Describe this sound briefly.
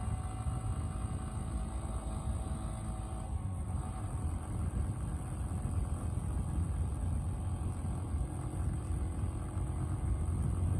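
Motorcycle engine running under way, its pitch climbing as it accelerates.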